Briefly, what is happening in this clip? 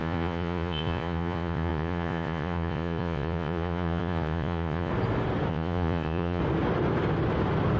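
Steady low outdoor rumble.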